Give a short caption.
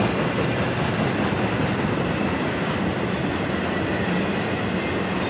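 Loaded double-stack intermodal well cars rolling past with a steady rumble and clickety-clack of wheels on rail.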